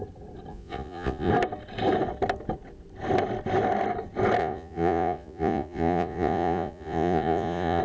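Chimney inspection camera head scraping and rattling against the inside of a clay flue liner as it is pushed up the flue, with many sharp knocks and a squealing scrape. The scraping grows denser about three and a half seconds in and stops just before the end.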